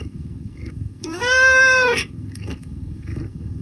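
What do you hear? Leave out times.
A cat meowing over and over.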